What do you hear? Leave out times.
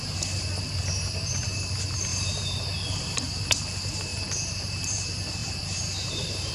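Forest ambience: a steady high insect drone with scattered small bird chirps.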